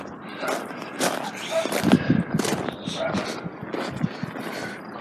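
Footsteps and handling noise from a handheld camera: irregular light clicks and rustles.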